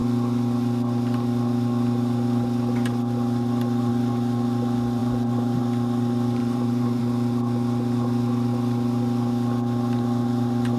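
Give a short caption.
Strauch Mad Batt'r electric drum carder running, its motor giving a steady, even hum as the drums turn and dog hair is fed in.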